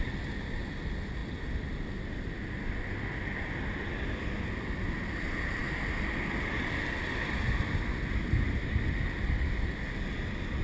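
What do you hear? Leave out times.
Steady whine of the electric motors and propellers of a radio-controlled aircraft carrying the camera, swelling and easing slowly, over low wind rumble on the microphone.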